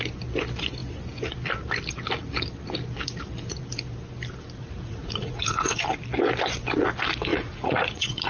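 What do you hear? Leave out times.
Close-miked chewing and biting of raw shellfish dipped in chili sauce: many quick, clicky mouth sounds in three runs, with quieter stretches between.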